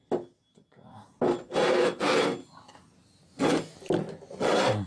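Heavy steel milling cutters being handled and slid over a wooden workbench: a few short scraping rubs, and a sharp knock a little after four seconds in as a cutter is set down.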